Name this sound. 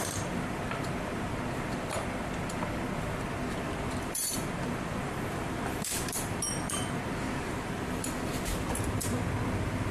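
metal parts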